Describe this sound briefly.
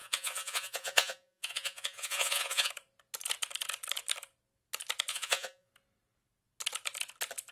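Mechanical keyboard typing: fast runs of key clicks in bursts separated by short pauses.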